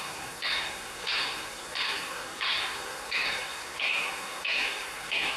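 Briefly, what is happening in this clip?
Hammer blows on a chisel cutting granite.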